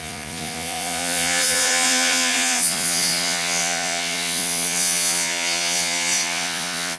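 Two-stroke 60cc IAME Mini Swift kart engines running hard as two karts race through a corner, their pitch gliding slightly up and down. The sound changes abruptly about two and a half seconds in and stops suddenly near the end.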